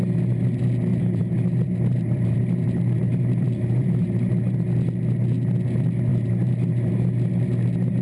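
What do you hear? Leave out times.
Moomba LSV wakesurf boat's inboard engine running at a steady speed, a loud, even low drone that does not change, over the rush of the churning wake water.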